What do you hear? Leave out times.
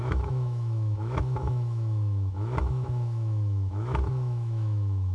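Volkswagen Golf R Mk7's 2.0-litre turbocharged four-cylinder, heard through an Armytrix stainless-steel valved catback exhaust, revved repeatedly with the car standing still. A run of quick throttle blips comes first, each a sharp rise in pitch and a slower fall.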